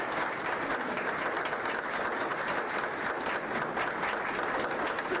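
Audience applauding, many hands clapping together in a steady, unbroken round.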